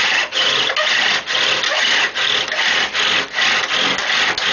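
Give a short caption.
Bow drill: a Paulownia spindle driven by a bamboo bow grinds in the socket of a Paulownia fireboard.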